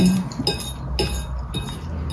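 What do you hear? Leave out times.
Sticky homemade slime being kneaded and pulled between the hands, giving a run of small, sharp wet clicks and smacks.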